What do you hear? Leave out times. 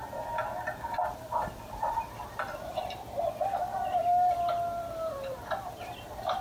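Tinny soundtrack of a children's puppet show played through a tablet's small speaker.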